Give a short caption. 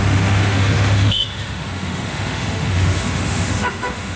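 Roadside traffic: the steady noise and low hum of passing motor vehicles.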